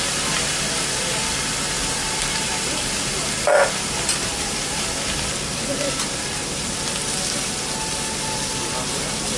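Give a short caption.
Noodles and cabbage sizzling steadily on a hot steel teppan griddle, with a few sharp clicks of metal spatulas against the plate.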